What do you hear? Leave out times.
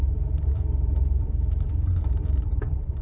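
ATV (four-wheeler) engine running under way, a loud, steady low rumble.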